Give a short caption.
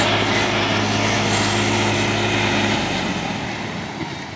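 Sonalika tractor's diesel engine running steadily while working a flooded paddy field, a low even hum.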